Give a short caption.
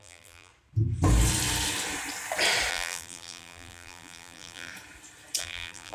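Tap water running onto hands in a stainless steel sink, splashing unevenly as the hands move under the stream.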